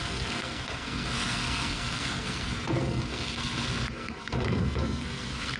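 Chopped vegetables sizzling in oil in a nonstick frying pan, stirred with a metal spoon that scrapes and knocks against the pan a few times.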